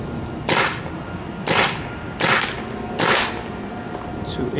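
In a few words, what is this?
paintball marker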